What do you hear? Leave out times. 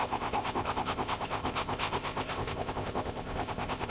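Mechanical pencil lead scratching rapidly back and forth on lined paper as the sheet is shaded in, a quick rasping rhythm broken by several brief pauses.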